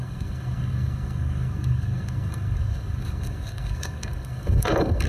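A car engine idling with a steady low hum, and about five seconds in a sharp crackle and rip of a plastic bait package being pried open with a key.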